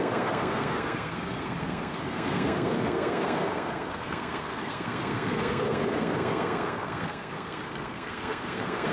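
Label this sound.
rushing noise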